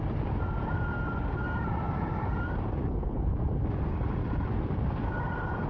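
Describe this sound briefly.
Rush of flight airflow over the camera microphone under a speed wing, a steady loud noise.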